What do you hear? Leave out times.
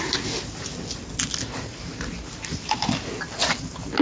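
A child biting into and chewing crusty baked bread: soft, scattered crunches and mouth sounds.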